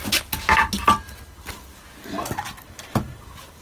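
A few sharp knocks and clatters of objects being handled, bunched in the first second, then a single knock a little after three seconds.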